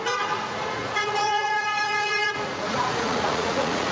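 Car horns honking in street traffic: a short honk, then a longer steady blast of about a second and a half, over the noise of traffic.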